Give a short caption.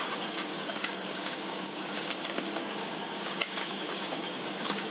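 A steady hiss of kitchen background noise, with occasional light clinks and scrapes of a spatula working batter in a stainless steel mixing bowl.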